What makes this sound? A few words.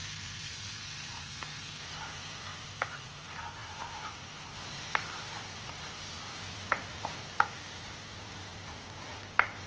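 sizzling pan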